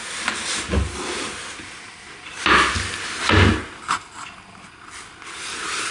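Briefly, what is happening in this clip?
A film-faced plywood plate and a thin wooden strip handled and set down on a wooden workbench: scattered light clicks and knocks.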